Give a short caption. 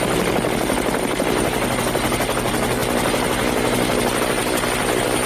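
Quadcopter drone's motors and propellers buzzing steadily, a DJI Phantom 3 Advanced, with a thin high whine above the buzz.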